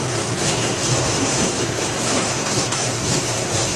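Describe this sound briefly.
Dense, steady rattling of many small lighter parts shaken on vibrating loading trays, which settle the parts into the holes of perforated plates.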